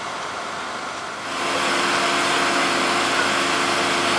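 Steady engine noise at first; about one and a half seconds in it steps up to a louder, even drone of a small engine running at a constant speed.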